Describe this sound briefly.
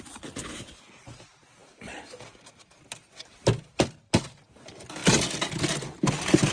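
Sheets of ice on a cattle water trough being broken up by a gloved hand.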